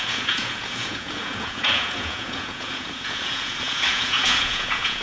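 Ice hockey play heard from beside the goal: skate blades scraping the ice, with the clack of sticks and puck. The sharpest and loudest clack comes about one and a half seconds in, and a few lighter knocks follow near the end.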